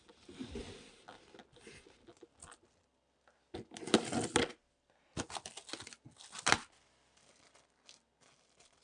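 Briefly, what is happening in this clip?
Kitchen handling sounds. A silicone spatula works a thick cream in a glass bowl in quick repeated strokes, with a few sharp clicks. Later, cling film is pulled off the roll and crinkled as it is pressed down onto the cream.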